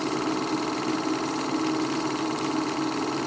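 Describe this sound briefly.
Film projector running, a steady mechanical whirr and clatter with a constant hum.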